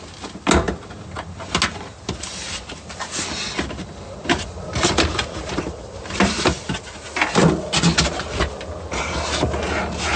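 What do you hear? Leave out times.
Plastic pop clips being pried out of a car's rear trunk trim cover with a trim tool, and the cover handled: irregular sharp plastic clicks and knocks.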